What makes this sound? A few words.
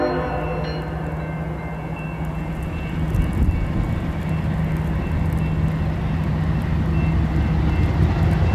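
freight train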